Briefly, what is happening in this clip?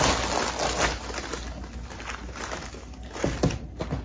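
Crinkling and rustling of a roll of filo pastry sheets and their wrapping as it is unwrapped and unrolled by hand onto a cloth.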